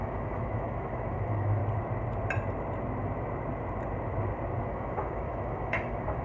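Steady background hum and hiss with a few short sharp clicks, as a person chews a mouthful of rice and beans and lifts more with a metal spoon.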